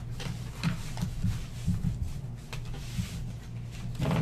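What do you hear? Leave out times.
Hands gathering up opened trading card boxes and packaging on a desk: scattered light knocks and handling sounds.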